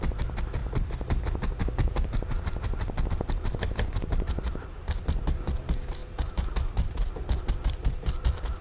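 A 1-inch brush loaded with white oil paint tapped repeatedly against a stretched canvas: quick, even taps, several a second.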